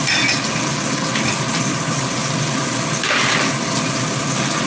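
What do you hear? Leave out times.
Eggs cracked against the rim of a stainless steel mixing bowl.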